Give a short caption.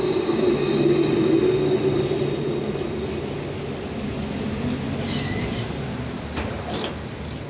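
A C2-class Alstom Citadis tram approaching along the street and slowing to a stop at the platform.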